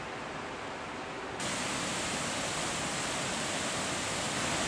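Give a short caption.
Whitewater of the Hinterrhein rushing over boulders in a mountain gorge.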